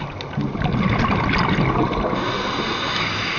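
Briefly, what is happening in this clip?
Muffled underwater noise heard through a camera housing.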